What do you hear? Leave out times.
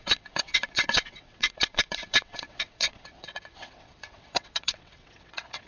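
Small metal parts clinking and rattling as they are handled on a workbench.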